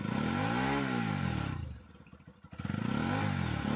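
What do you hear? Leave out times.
Bajaj Pulsar NS200's single-cylinder engine revved again and again through its underbelly exhaust, the pitch rising and falling with each throttle blip.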